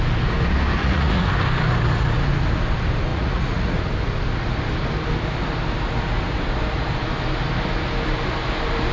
海光新村, East Dist., Hsinchu City - Walking in the old community alley
Walking in the old community alley, traffic sound, Binaural recordings, Sony PCM D100+ Soundman OKM II